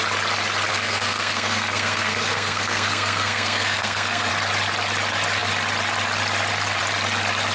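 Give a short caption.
A whole marinated chicken deep-frying in oil in a pan, making a steady sizzling and bubbling over a low flame. A steady low hum runs underneath.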